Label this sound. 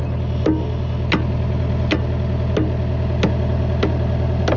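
hammer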